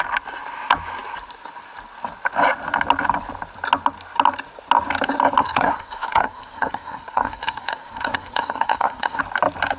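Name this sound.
speargun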